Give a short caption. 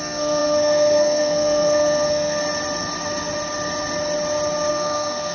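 Multi-head CNC router's spindle running with a steady whine of several fixed pitches while its bit cuts along the edge of a wood panel, the cutting adding a rough hiss that swells and eases slightly.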